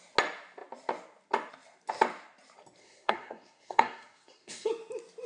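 A baby slapping and knocking a plate against a table, a series of sharp clatters roughly every half second to a second. Near the end come a few short vocal sounds from the baby.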